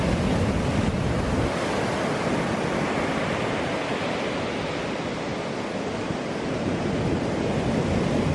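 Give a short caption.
Heavy Pacific surf breaking and washing up a sandy beach, a continuous rush of waves that swells and eases slowly, with wind buffeting the microphone.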